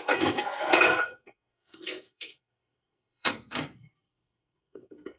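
Kitchen dishes and metal cutlery clattering and clinking: a loud clatter about half a second in, then a few shorter clinks.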